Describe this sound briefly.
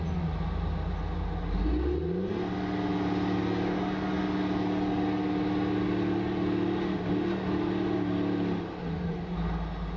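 Caterpillar 966G Series II wheel loader's diesel engine revving up and down repeatedly as the bucket is raised and tilted.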